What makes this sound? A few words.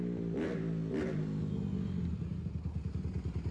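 dirt bike engine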